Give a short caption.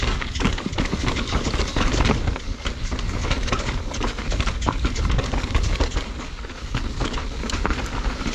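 Mountain bike descending a rocky dirt trail: tyres rolling over gravel and rocks, with constant clattering from the bike over the bumps. Wind rumbles on the microphone throughout.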